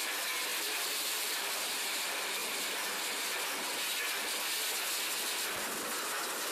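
Bucket chain dredger at work: its chain of steel buckets and machinery making a loud, steady mechanical noise that does not let up.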